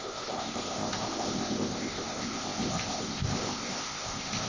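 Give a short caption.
Steady hiss throughout, with soft scattered clicks and squelches as fingers mix rice and pumpkin curry on a stainless steel plate.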